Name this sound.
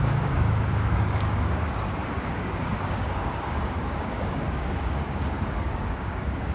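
traffic and train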